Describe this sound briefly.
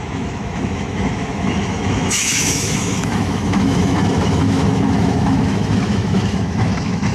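A single Grand Trunk Western (GT) diesel locomotive approaching and passing.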